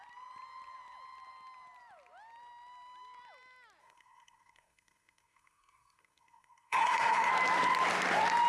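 Audience applause that cuts in abruptly about six and a half seconds in, with a steady low electrical hum under it as the stage microphone comes on. A woman starts speaking near the end. Before that there is near silence with a few faint held tones.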